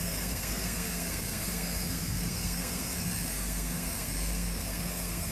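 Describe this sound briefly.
1987 Volvo Penta AQ211A four-cylinder marine engine idling steadily at minimum rpm, warmed up with its electric choke fully open.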